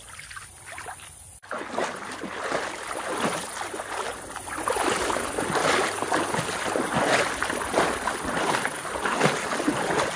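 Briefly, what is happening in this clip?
Feet wading through shallow river water, with irregular splashing and sloshing.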